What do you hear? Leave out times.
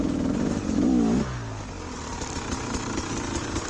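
Enduro dirt bike engine revving in repeated short throttle bursts as it is ridden over rough ground.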